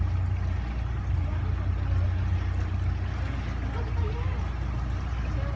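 Motorboat under way: its engine runs as a steady low drone beneath the rush of water along the hull.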